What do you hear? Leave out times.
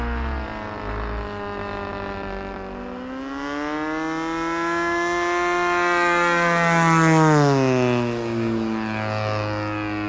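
DLE 20 RA 20cc single-cylinder two-stroke gasoline engine of a model Zero flying two passes.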